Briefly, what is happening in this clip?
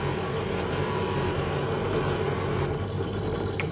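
Pillar drill spinning a cloth buffing wheel, with the steel head of a ball peen hammer pressed against it to polish it with emery compound: a steady motor hum under a hissing rub.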